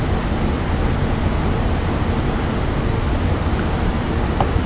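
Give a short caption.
Steady, loud hiss of background noise on the recording.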